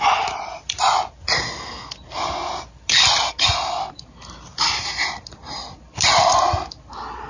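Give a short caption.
A child voicing a polar bear with a string of short breathy huffs and growls made by mouth, irregularly spaced.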